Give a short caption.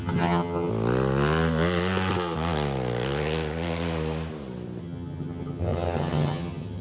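Off-road dirt bike engine revving hard, its pitch climbing and dropping again and again.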